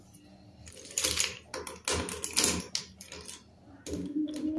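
Kangaroo-brand slate pencils clicking and clattering against each other and the concrete floor as a hand picks through a pile of them, with a couple of louder rattling, scraping bursts.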